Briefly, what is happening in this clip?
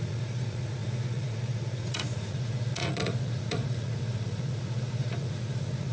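A steady low hum with about a dozen short, sharp clicks and knocks scattered through it, some single and some in quick pairs.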